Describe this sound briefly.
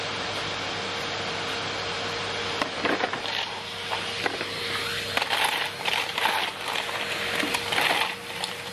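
Numatic Henry vacuum cleaner running with a steady hum.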